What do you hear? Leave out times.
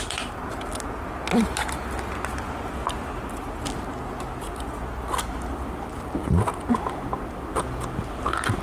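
Scattered light clicks and crackles of a plastic yogurt cup being handled and its peel-off lid pulled open, over a faint steady low hum.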